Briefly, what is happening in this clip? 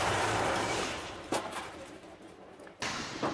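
Heavy weapons fire: two sharp bangs in quick succession.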